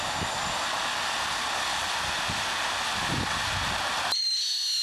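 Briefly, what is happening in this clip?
Ground fountain firework spraying sparks with a steady hiss.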